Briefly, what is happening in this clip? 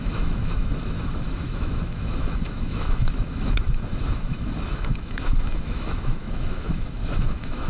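Kneeboard skimming over choppy water behind a tow boat: a steady rush of spray and wind buffeting the microphone, with a few sharp knocks as the board hits the chop.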